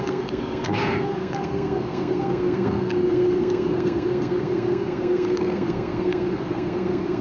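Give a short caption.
Airbus A330-300 cabin noise while taxiing: jet engines at low thrust, a steady hum over a rumble, heard from inside the cabin by the wing.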